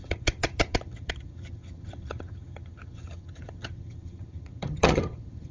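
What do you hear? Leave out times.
Scattered small clicks, taps and scraping as hands handle a decorated slime and its stiff Peppa Pig cut-outs.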